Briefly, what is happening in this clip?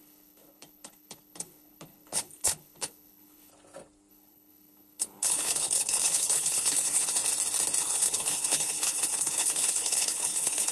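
Stick (shielded metal arc) welding. A few sharp taps come first as the electrode is tapped against the steel.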